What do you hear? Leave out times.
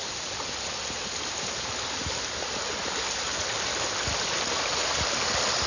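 Shallow stream running over a stony bed.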